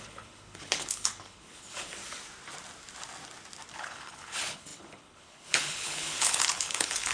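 Rustling and crinkling of a diamond-painting canvas and its release paper as the rolled canvas is unrolled and pressed flat by hand. It comes in a few short bursts, with the longest and loudest stretch near the end.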